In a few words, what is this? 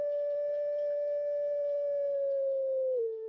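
dove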